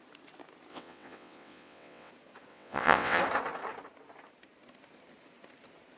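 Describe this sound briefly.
Steady patter of rain with scattered small knocks of bamboo being handled.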